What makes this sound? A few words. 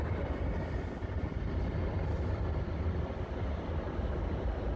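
jet aircraft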